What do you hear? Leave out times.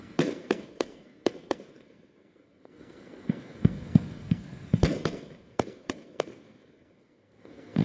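A 25-shot consumer firework cake (Street Outlaw) firing.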